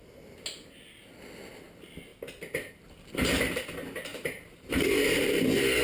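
Kawasaki KDX200 two-stroke single-cylinder dirt bike being started: a few light clicks, then a short burst of engine noise a little past three seconds, and the engine catches about five seconds in and runs loud and steady.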